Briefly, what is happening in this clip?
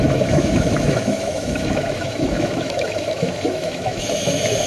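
Scuba diver breathing through a regulator underwater.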